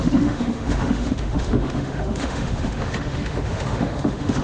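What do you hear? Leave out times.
Wind buffeting a bow-mounted camera's microphone over the rush and splash of water as a flatwater racing kayak is paddled steadily, each paddle blade splashing in and out.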